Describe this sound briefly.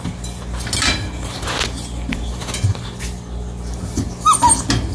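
Pomsky puppy chewing and licking playpen bars: scattered sharp clicks and knocks.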